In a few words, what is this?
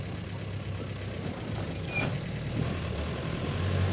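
bus engine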